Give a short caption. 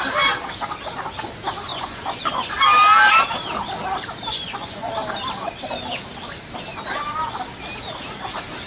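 A flock of chickens clucking.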